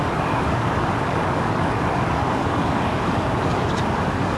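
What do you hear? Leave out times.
Steady road traffic noise from passing cars and vans.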